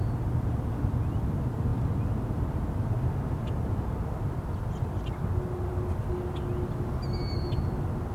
McCausland Ave, St. Louis, Missouri, USA - Old Route 66
On bank of River Des Peres Channel near Old Route 66